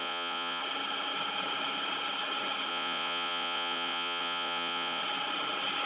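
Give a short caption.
Manual metal lathe running at a steady speed, a continuous mechanical whir with a steady whine of several tones from the spinning chuck and gearing.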